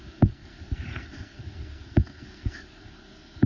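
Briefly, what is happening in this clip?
Stylus tip tapping and scratching on an iPad's glass screen as digits are handwritten.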